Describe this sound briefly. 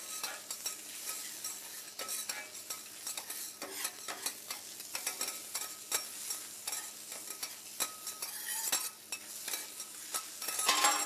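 Metal spatulas clicking and scraping rapidly on a hot teppanyaki griddle as chicken pieces are turned, over a steady sizzle of frying.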